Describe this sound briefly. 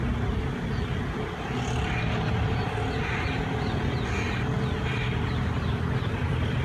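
An engine running steadily.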